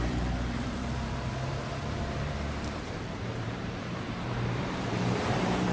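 Road traffic on a snowy street: a steady low engine hum over the hiss of tyres on snow-covered road.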